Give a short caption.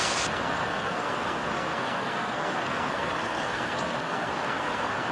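A steady rushing noise with no distinct events.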